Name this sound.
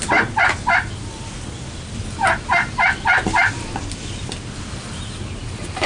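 poultry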